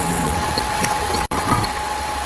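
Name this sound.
scuba regulator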